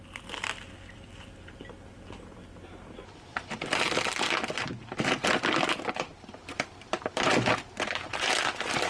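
Plastic frozen-food pouches crinkling loudly as they are handled, in a run of irregular bursts starting about three seconds in.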